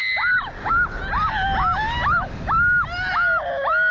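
Two women shrieking in short, high-pitched bursts, about two a second, as they are flung on a slingshot ride; a second, lower voice cries along under the higher shrieks in the second half.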